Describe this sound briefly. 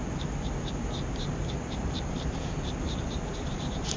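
A thin metal pick stirring a small dab of black-tinted five-minute epoxy on cardboard.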